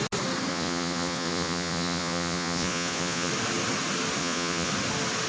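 Steady rushing of shallow river rapids over rocks, with a momentary dropout about half a second in.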